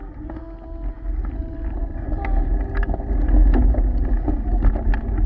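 Wind buffeting the microphone of an action camera riding on a mountain bike, with a low rumble and sharp rattling clicks from the bike jolting over a rough road. It grows louder from about halfway through.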